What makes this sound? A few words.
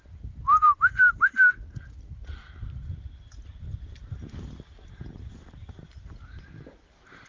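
whistle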